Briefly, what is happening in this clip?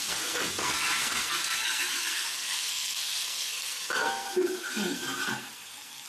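Prawns sizzling in masala as a wooden spatula stirs and scrapes through them in the pot.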